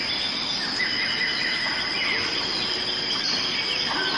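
Forest ambience: a steady, high-pitched insect trill with scattered faint bird chirps.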